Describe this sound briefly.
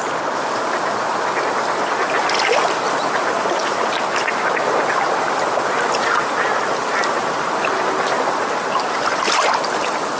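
Steady rushing ambience of running water, with short sharp calls scattered through.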